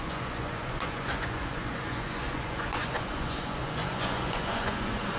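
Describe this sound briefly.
Small magnetic game tokens clicking as they are set down and slid on a magnetic game board, about half a dozen light, irregular clicks with faint handling rustle between them.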